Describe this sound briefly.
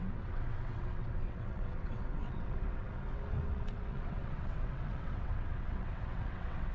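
Steady road and engine noise of a moving car, heard from inside the cabin, an even low rumble that holds level throughout.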